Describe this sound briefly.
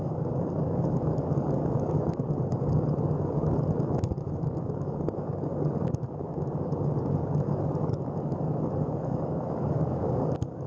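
Electric skateboard rolling fast over rough asphalt: a loud, steady road rumble from the wheels, with a few sharp knocks from bumps and cracks in the pavement.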